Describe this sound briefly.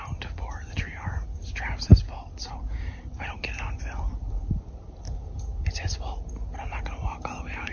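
A man whispering in short phrases over a steady low rumble.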